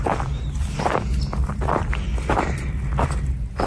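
Footsteps through weedy grass and vegetation in a garden plot: soft, irregular steps at about two a second.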